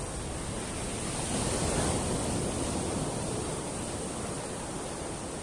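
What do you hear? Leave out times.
Sea surf breaking over boulders onto a sandy shore.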